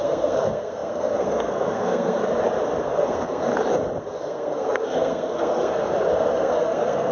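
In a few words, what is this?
skateboard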